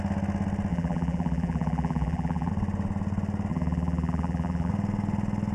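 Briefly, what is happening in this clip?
1939 Red Panther Model 40 single-cylinder motorcycle engine running steadily while the bike is ridden.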